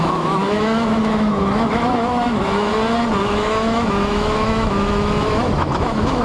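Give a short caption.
Racing kart's two-stroke engine heard onboard at racing pace, its pitch climbing along each straight and falling off under braking for the corners.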